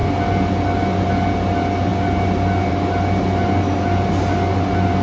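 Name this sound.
electric train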